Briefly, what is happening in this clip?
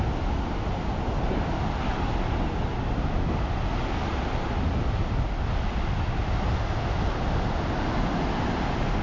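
Wind buffeting the microphone over the steady wash of sea surf.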